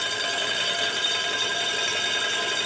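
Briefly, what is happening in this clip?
Bag clamp filler's fill motor running steadily at full speed in the fast stage of a fill, before it slows for the final weight. Several steady whining tones sit over an even hiss.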